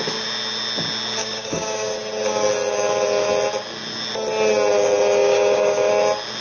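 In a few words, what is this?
rotary tool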